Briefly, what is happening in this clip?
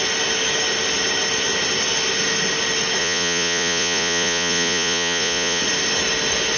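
Dexter Power 1400 W wet-and-dry vacuum cleaner running steadily while its wand sucks sawdust and dirt off wooden floorboards: a constant rush of air with a high, even whine.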